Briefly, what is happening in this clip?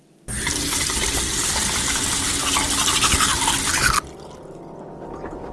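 Toothbrush scrubbing teeth, close and loud.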